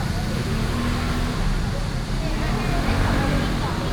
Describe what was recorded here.
In the alley, Vegetable vendors, traffic sound